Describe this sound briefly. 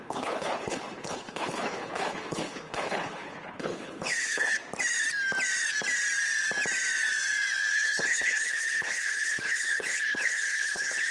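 Dynamic Fireworks Optimum firework cake firing. It starts with dense crackling and popping.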